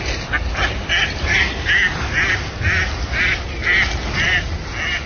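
A duck on the water quacking over and over, about two calls a second in a steady series.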